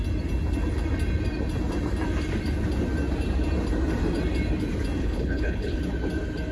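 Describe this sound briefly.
Freight cars of a Union Pacific manifest train rolling past at track level: a steady heavy rumble of steel wheels on the rails with a clatter of wheels over the joints.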